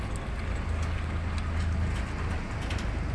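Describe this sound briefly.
A passenger boat's engine running with a low, steady rumble as the boat comes in to the dock.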